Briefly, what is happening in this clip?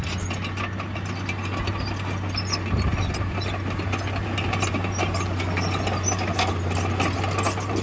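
Heavy diesel earthmoving machinery working.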